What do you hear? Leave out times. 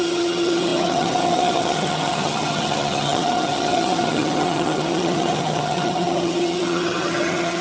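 High-speed router spindle of a CNC nesting machine running with a steady whine over a hiss of cutting and dust extraction.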